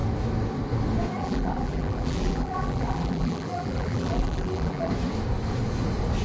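Kobe Electric Railway three-car electric train running along the line, heard from inside the leading car: a steady rumble of wheels and running gear, with short high squeaks now and then.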